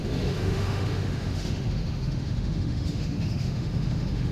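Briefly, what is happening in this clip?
Steady low rumble of nearby vehicle traffic.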